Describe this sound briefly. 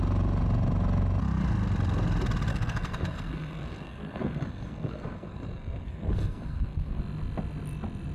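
Small boat outboard motor running under way.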